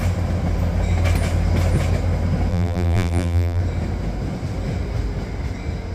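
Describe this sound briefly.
A Metro-North F40PH diesel locomotive passes with its engine running.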